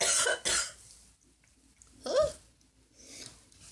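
A woman coughing: a quick run of about four hard coughs right at the start, followed about two seconds later by a short vocal sound.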